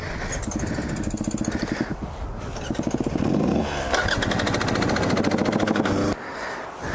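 Dirt bike engine running close by at low speed, the throttle opened and closed so the engine note rises and falls in pulses; it drops off sharply about five and a half seconds in.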